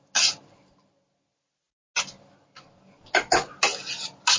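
A hand masher working soft cooked apples into applesauce: short squishing strokes against the pot, one early stroke and then a quicker run of them from about two seconds in.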